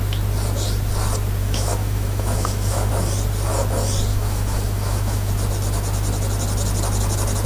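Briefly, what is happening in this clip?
Coloured pencil scratching on drawing paper in runs of quick short shading strokes, with brief pauses between runs, over a steady low hum.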